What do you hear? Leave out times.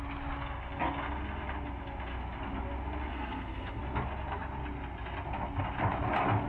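Diesel engine of a nearby excavator running steadily.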